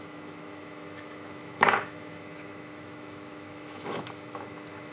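Handling noise from pliers and a small plastic project box: a short sharp clatter about two seconds in and a softer rustle about four seconds in, over a steady electrical hum.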